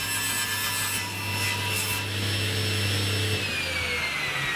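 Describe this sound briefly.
Table saw running with a high whine while ripping long wooden boards.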